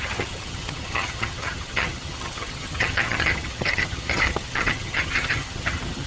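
Manual typewriter keys being struck in irregular runs of sharp clicks, sparse at first and busier in the second half, over the steady low hum and hiss of an early film soundtrack.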